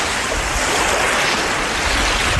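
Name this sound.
ocean waves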